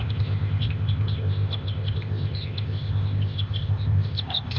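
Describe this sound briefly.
Chicks peeping all the while: a dense run of short, high, falling cheeps, over a steady low hum.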